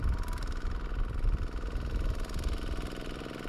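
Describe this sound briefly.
Kubota ZT140 single-cylinder diesel engine of a two-wheel walking tractor running steadily under load as it pulls a loaded trailer through mud.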